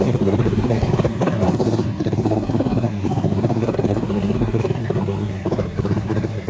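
Drag car engine idling with a steady low rumble while it creeps up to the start line.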